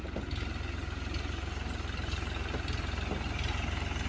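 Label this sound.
tractor engine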